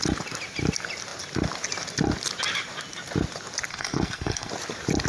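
Nursing sow giving short, low grunts in a steady rhythm, about one to two a second, while her 21-day-old piglets suckle as the milk lets down.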